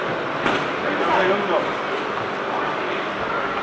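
Indistinct voices of onlookers over steady background noise in a boxing gym during a sparring round, with one sharp knock about half a second in.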